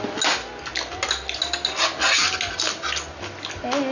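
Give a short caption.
Table utensils clinking against a shallow pan and serving bowls during a meal: metal chopsticks and a spoon picking up food, a string of separate sharp clicks and taps.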